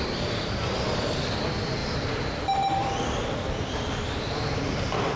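High whine of GT12 1/12-scale electric RC cars' motors rising and falling as they lap, with a short beep from the lap-timing system about two and a half seconds in and a brief sharp noise near the end.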